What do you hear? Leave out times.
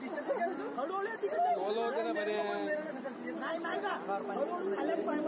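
Several people's voices talking over one another in unclear chatter.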